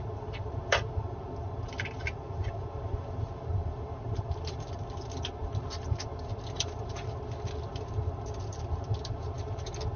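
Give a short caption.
Light clicks, taps and scrapes of tools and a laptop motherboard being handled on a repair mat.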